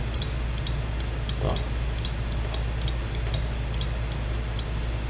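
Computer mouse clicking, about fifteen light, sharp clicks at an irregular pace of roughly three a second, over a steady low hum.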